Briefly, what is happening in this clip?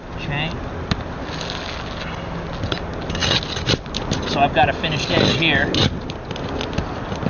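Scraping and clinking of a metal tool worked under asphalt roof shingles, with sharp knocks as nails and a shingle tab are pried loose.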